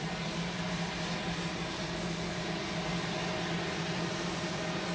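Pratt & Whitney Canada PT6A-66B turboprop of a Piaggio P180 Avanti II running steadily with its pusher propeller turning, a steady hiss over a low hum.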